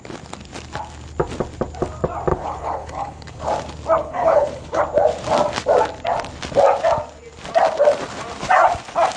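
Pet dogs barking and yipping excitedly in quick succession, starting about a second in and growing busier and louder: the dogs greeting their owner as she comes through the front door.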